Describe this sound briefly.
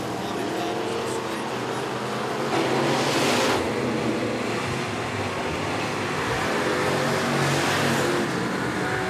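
Street stock race cars running flat out on a dirt oval.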